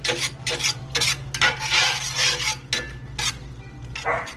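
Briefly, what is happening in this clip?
Slotted metal spatula stirring and scraping a dove and tomato stew around a cast-iron skillet.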